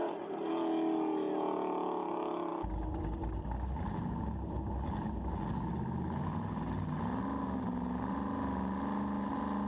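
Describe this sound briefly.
Car engine heard from inside the car during a street drag race. It is held at raised revs with wavering pitch on the line.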